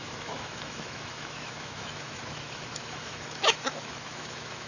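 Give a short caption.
Steady rain falling, with chickens feeding close by: a few brief clucks and several sharp taps.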